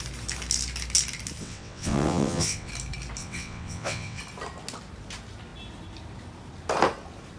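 Aerosol spray-paint can rattling, its mixing ball giving a few sharp clinks, then a short burst of spray about one and a half seconds in and another brief burst near the end.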